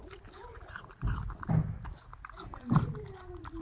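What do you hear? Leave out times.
Manchester Terrier making short whining and grunting sounds at a piece of apple it is playing with, each sound gliding up and down in pitch.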